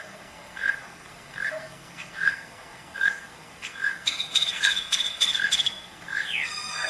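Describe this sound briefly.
Keel-billed toucan calling.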